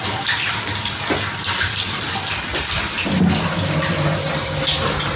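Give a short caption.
Water running and splashing, with scattered small splashes and knocks.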